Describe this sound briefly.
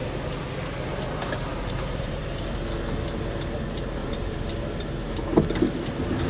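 A car running steadily: engine hum and road noise, with a few light clicks.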